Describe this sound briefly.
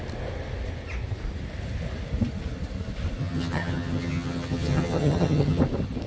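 Wind rumbling on the microphone, with handling noise as the camera and tablet are carried outdoors.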